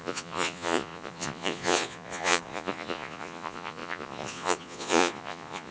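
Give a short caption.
Close-miked eating sounds: a person biting and chewing saucy braised ribs.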